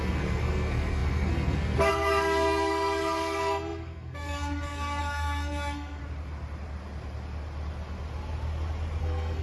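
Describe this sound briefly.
Diesel engines of semi trucks running as they drive past, with truck air horns blown.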